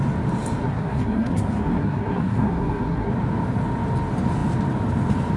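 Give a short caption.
Steady running noise inside the passenger cabin of an E5 series Shinkansen: a low rumble from the wheels and running gear with a faint steady hum above it, broken by a few brief clicks.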